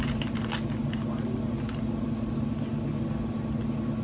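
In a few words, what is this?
hum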